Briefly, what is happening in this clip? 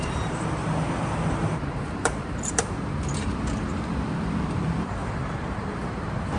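Rail-station ambience: a steady low rumble.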